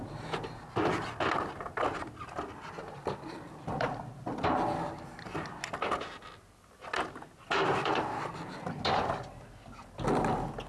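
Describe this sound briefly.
Skateboard riding a mini ramp: wheels rolling over the ramp surface, broken by many sharp clacks and thuds as the board hits the ramp and the metal coping on drop-ins and tricks.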